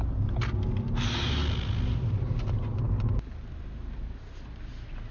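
Car engine and road noise heard from inside the cabin while driving: a steady low rumble with a brief hiss about a second in, dropping abruptly to a quieter rumble a little past halfway.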